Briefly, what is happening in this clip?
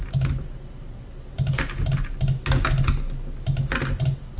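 Computer keyboard keys and mouse buttons clicking in short bursts of a few clicks each, with brief pauses between the bursts.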